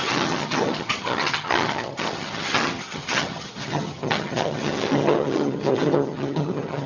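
Rummaging in a kitchen: cupboards and drawers opened and shut, with objects knocked and shuffled about in a continuous jumble of clicks and clatter.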